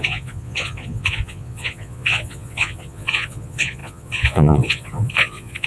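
Footsteps of a person walking at a steady pace, about two steps a second, with a brief lower sound about four and a half seconds in.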